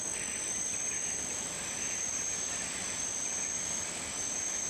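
Insects calling: a steady, high-pitched drone of two unbroken tones over a faint hiss.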